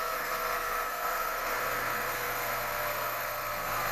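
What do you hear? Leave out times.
Computerized single-needle quilting machine running.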